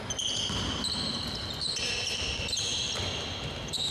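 A basketball being dribbled on a hardwood court, with irregular bounces, over many short, high-pitched squeaks of players' sneakers on the floor that overlap at different pitches.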